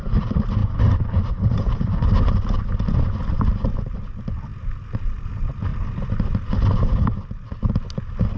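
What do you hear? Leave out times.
Heavy wind rumble on the microphone with constant rattling and small knocks from moving fast down a rough trail.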